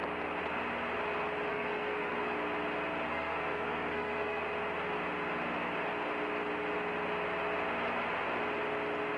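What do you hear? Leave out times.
Steady static hiss from an open radio or broadcast line.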